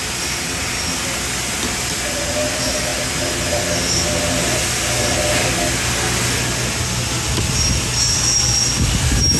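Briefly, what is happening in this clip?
Machine-shop ambience: a steady hum and hiss of running machinery.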